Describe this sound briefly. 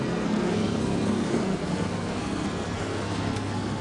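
City street traffic: large vehicle engines running and passing close, their pitch rising and falling several times over a steady rumble of road noise.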